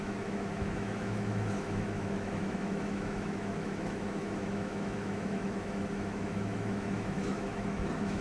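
Steady electric motor hum of a running room appliance, even and unchanging, with a faint tick or two from handling.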